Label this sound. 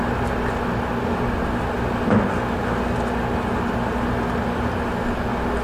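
worktable knock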